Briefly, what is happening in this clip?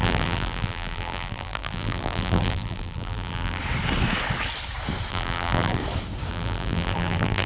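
Wind rushing over the camera's microphone on a fast downhill run on snow.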